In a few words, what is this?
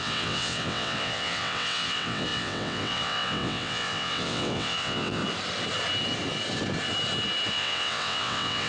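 jet engine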